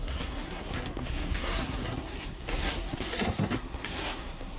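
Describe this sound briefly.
Footsteps pushing through dry leaf litter and tall grass, with crackling and rustling of the vegetation.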